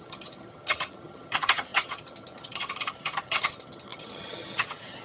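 Typing on a computer keyboard: irregular key clicks in quick clusters with short pauses between them.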